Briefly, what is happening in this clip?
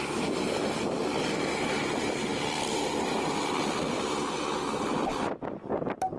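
Cessna Caravan single-engine turboprop running on the runway.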